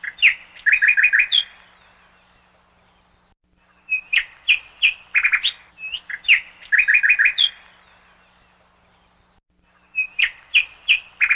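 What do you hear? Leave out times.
Bird chirps on a repeating loop.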